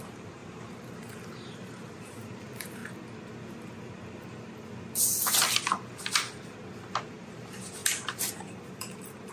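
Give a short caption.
Wooden spoon stirring thick, wet waffle batter in a glass bowl, soft and squishy, over a steady low hum.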